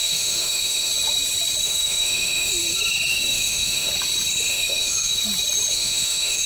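Night-time forest insect chorus: several layers of steady high-pitched trilling, some of them in short repeated pulsing phrases.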